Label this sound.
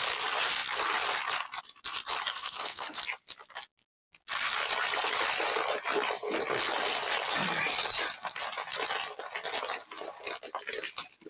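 paper rustling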